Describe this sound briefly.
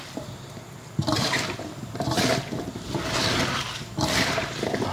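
Hands kneading and tossing salted, sliced fresh bamboo shoots in a stainless steel bowl, working the salt in for fermenting.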